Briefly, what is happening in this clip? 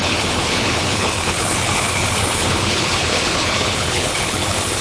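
Electric belt sanding machine for shoe lasts running steadily, its coarse 24-grit belt grinding a wooden last.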